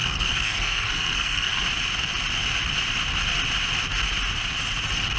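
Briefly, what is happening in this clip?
An engine running steadily with strong wind-like rushing noise over it.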